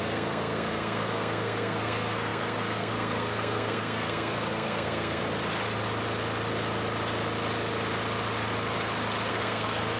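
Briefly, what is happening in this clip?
Multi-purpose chopper-shredder running steadily while leafy branches fed into its hopper are chopped up, a loud, even machine noise over a low hum. The hum strengthens and eases several times.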